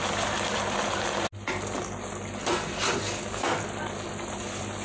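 Potatoes and fresh fenugreek leaves sizzling in tomato masala in a steel pan. A sudden break about one and a half seconds in, then a wooden spatula stirring the mixture, knocking against the pan three times.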